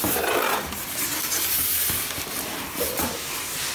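Cardboard box flaps being pulled open by hand: cardboard rubbing and scraping, with a couple of short knocks, the sharpest about three seconds in.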